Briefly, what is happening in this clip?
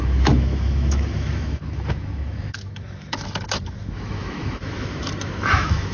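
Clicks and handling noises as someone gets into a Volkswagen car.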